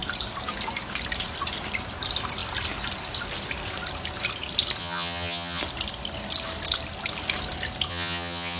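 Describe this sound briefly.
Water from submersible fountain pumps welling up and splashing at the surface inside a large ceramic pot, a steady trickling with many small drips, over a steady low hum.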